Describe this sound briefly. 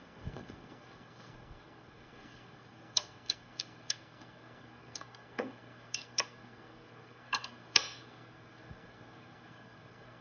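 Metal hand tools clinking and tapping, with a scatter of short sharp clicks.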